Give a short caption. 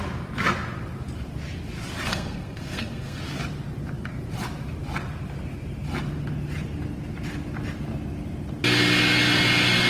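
A pencil scratching out a line on a pine board in faint, separate strokes.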